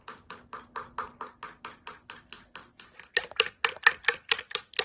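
Eggs being beaten with a spoon in a bowl: a steady run of quick taps of the spoon against the bowl, about four a second, growing louder and a little faster about three seconds in.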